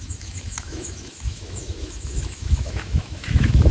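Footsteps on dry sandy soil with a low uneven rumble, under a run of faint, short, high-pitched chirps and one sharp click about a second in.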